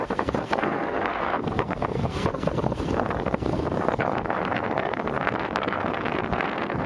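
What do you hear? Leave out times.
Steady wind blowing across the microphone, an even rushing noise with no break.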